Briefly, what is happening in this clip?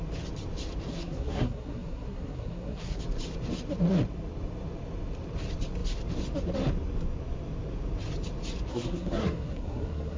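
Vehicle cabin on a snow-covered road: steady engine and road rumble.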